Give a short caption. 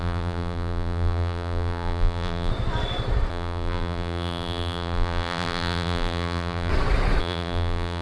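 Motorcycle engine running at low speed in dense street traffic, with short horn toots from other vehicles sounding again and again.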